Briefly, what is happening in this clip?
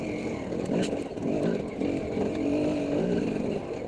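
Dirt bike engine running under the rider, its pitch rising and falling as the throttle opens and closes on a tight trail.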